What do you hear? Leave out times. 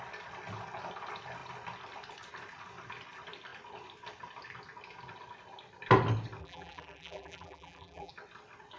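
Hot boiled black mulberry mash and juice poured from a steel pot into a metal strainer, a steady splashing pour of thick liquid.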